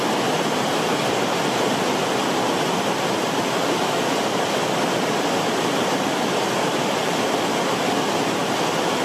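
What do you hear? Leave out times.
Steady rush of falling and running water.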